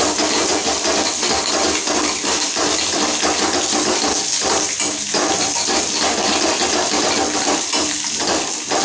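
Hot coconut oil sizzling around a tempering of dried red chillies and curry leaves in an aluminium pan, with a metal spoon stirring and scraping against the pan in irregular clicks.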